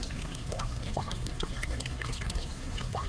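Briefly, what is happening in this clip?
Water trickling steadily, with many small irregular drips and splashes.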